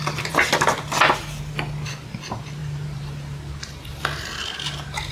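Scissors cutting printed paper card: a quick run of snips in the first second and a half, then a few scattered cuts, over a faint steady low hum.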